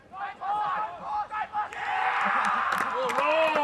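Spectators at a rugby league game shouting, building about halfway through into loud cheering with one long drawn-out yell near the end.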